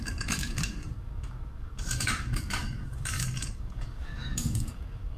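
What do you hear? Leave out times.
Small seasoning sachet being handled and emptied over a bowl: scattered crisp crinkling and scratching strokes.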